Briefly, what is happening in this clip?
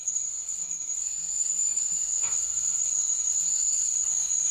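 Whistling kettle giving a loud, steady high whistle.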